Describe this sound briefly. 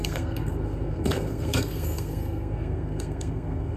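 Scattered light clicks and taps of small makeup items being handled on a table.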